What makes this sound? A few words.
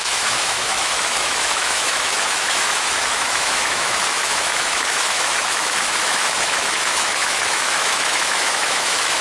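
fountain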